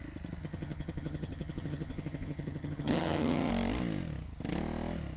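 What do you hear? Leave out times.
Honda CRF250R's single-cylinder four-stroke engine revving up and down over and over as the dirt bike is ridden over rough trail ground, with scattered clattering knocks from the bike.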